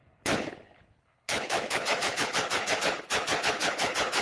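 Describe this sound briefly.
AR-15 rifle firing.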